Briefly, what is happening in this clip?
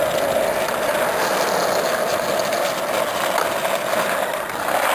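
Skateboard wheels rolling on concrete.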